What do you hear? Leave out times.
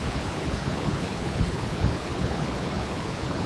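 Steady rush of a waterfall and its fast, swollen stream.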